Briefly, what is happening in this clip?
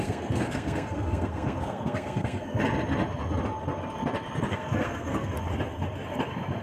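Articulated low-floor tram passing close by, its wheels rumbling steadily on the street rails with small knocks and a faint steady whine.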